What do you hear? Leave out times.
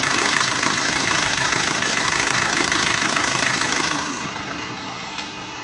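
Holden Colorado's 2.8-litre four-cylinder turbo diesel idling steadily, heard close up in the open engine bay.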